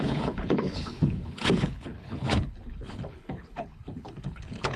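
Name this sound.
fishing gear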